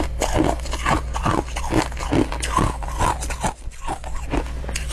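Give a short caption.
Frost-covered freezer ice slabs being bitten and chewed.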